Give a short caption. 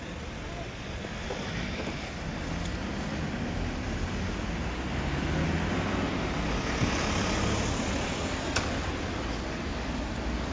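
Road traffic noise.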